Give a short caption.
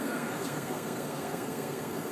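Steady cabin noise inside a Cessna Citation Ultra twin-turbofan business jet on approach: a loud, even rush of airflow and engine noise.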